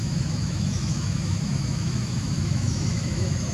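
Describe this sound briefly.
Outdoor forest ambience: a steady low rumble under a high hiss.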